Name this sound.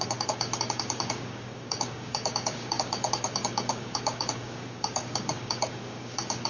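computer mouse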